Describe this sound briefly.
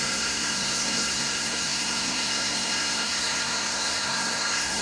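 Tormach PCNC 1100 CNC mill face milling under flood coolant: the spindle and face-mill cutter run steadily, a whine of several held tones over a hiss of coolant spray.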